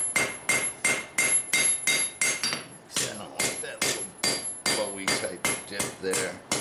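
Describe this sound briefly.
Hand hammer forging a red-hot railroad-spike knife blade on an anvil.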